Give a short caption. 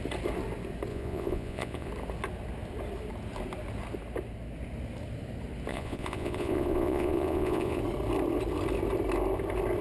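Electric bike riding over a rough dirt bush track: tyres crunching and rattling over gravel and debris with a low rumble, growing louder in three stretches.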